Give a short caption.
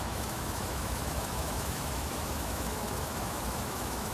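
Heavy rain falling steadily, a dense even hiss of rain on the ground, roofs and leaves.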